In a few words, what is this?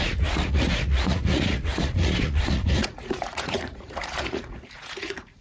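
sponge scrubbing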